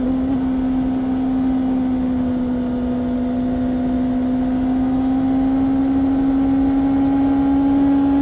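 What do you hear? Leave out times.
Honda CB650R's inline-four engine under way, recorded raw.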